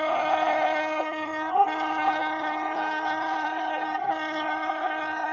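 Wind instruments sounding a long held note, with other notes bending and sliding above it.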